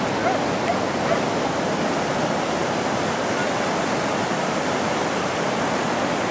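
Ocean surf breaking on a beach: a steady rush of white water from the waves.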